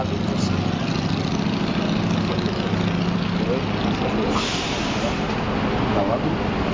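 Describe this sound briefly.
A motor vehicle's engine running steadily close by.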